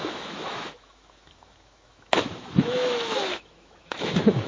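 Bodies jumping into a river pool: three big splashes of churning water, one dying away about a second in, another about two and a half seconds in, and a third near the end.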